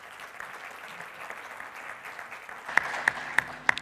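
Audience applauding: a steady patter of many hands clapping, which thins out about three seconds in to a few single louder claps.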